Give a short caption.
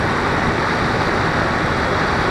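Airflow and propeller noise of an RC model plane in flight, heard from its onboard camera: a steady loud rushing hiss with a thin, high motor whine that wavers slightly in pitch.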